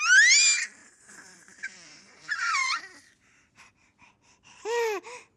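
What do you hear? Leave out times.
A baby laughing in long, high squeals that rise and fall in pitch, in about five bursts with short pauses between them.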